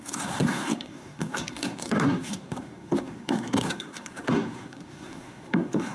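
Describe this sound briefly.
A small knife slitting the tape and cardboard of a cardboard box, with scraping strokes, rustling cardboard and irregular sharp knocks as the box is handled.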